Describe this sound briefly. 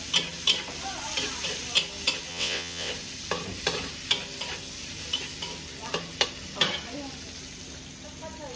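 Pad thai stir-frying.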